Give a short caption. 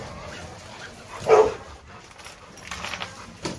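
Dog barking.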